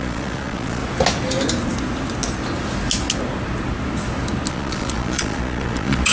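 Sharp little plastic clicks and taps as the Logitech G Pro Wireless mouse's shell and parts are handled, then two loud, short hissing bursts close together near the end.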